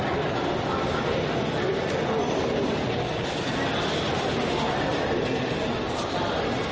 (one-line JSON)
{"title": "Boone, NC, USA - Mall Talk", "date": "2015-09-25 03:44:00", "description": "recording in boone mall", "latitude": "36.20", "longitude": "-81.67", "altitude": "956", "timezone": "America/New_York"}